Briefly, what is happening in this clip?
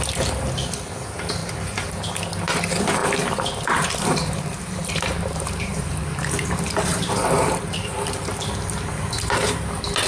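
Curry simmering and bubbling in a metal pot.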